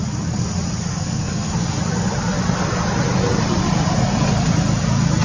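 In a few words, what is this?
engine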